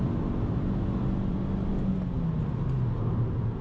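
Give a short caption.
Fiat Punto's naturally aspirated 1.4-litre petrol engine droning steadily inside the cabin at cruising revs, over constant road rumble.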